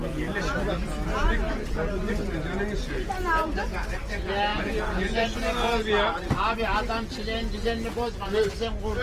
Maybachufer, weekly market - market walking
Maybachufer market walk, spring Tuesday, sunny but nor warm, rather quiet market, i.e. not so much sellers shouting.
field radio - an ongoing experiment and exploration of affective geographies and new practices in sound art and radio.
(Tascam iXJ2/iPhoneSE, Primo EM172)
Berlin, Deutschland, 7 May 2019